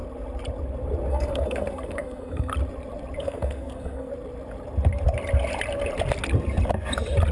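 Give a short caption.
Water sloshing and churning around a camera held just under the surface, heard muffled and rumbling, with scattered knocks and bumps as the camera moves through the water.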